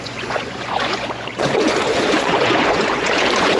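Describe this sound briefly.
Double-bladed paddle strokes splashing and dripping as an inflatable packraft is paddled through floodwater.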